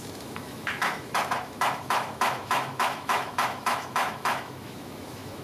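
A run of about a dozen sharp, evenly spaced strikes, about three a second, starting about a second in and stopping about a second before the end.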